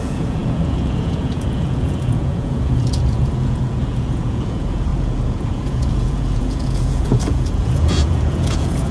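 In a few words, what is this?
car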